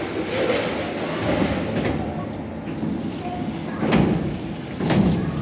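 KONE passenger lift heard from inside its stainless steel car: a steady mechanical noise of the car and its sliding doors, with two sharp knocks about three and a half and four and a half seconds in.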